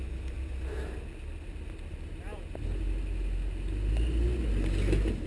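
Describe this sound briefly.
Lifted pickup truck's engine running at low revs as it crawls over large rocks.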